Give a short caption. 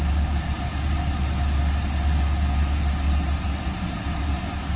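Steady low drone of a Trinity Railway Express commuter train heard from inside the coach as it moves slowly, with a few steady humming tones above it and no wheel clicks.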